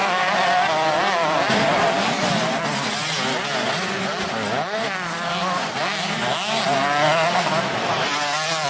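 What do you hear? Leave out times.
Several 125cc two-stroke motocross bikes racing, engines revving hard with the pitch rising and falling repeatedly through the gears.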